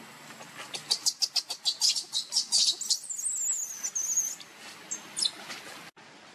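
Baby macaque screaming: a quick run of shrill squeaks, several a second, then a long wavering squeal and one more short cry.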